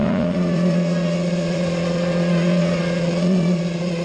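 Small multirotor drone's electric motors and propellers whining steadily, heard close up from the drone itself, with a slight rise in pitch about three and a half seconds in.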